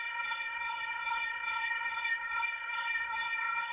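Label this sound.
crossing bell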